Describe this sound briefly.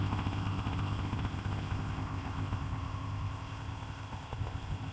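Motorcycle engine running while riding.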